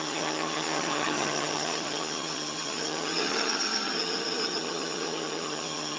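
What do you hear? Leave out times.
A tricopter's three electric motors and propellers running in flight, heard from the camera on its frame: a steady multi-tone whine.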